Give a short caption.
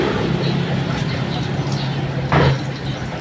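Water splashing and dripping as a wet dog is scrubbed and rinsed by hand.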